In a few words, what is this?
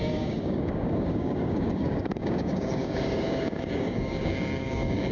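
wind noise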